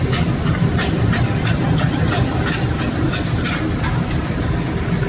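Corrugated box printer, slotter, die-cutter and folder-gluer inline machine running: a steady low rumble with an even clack about three times a second.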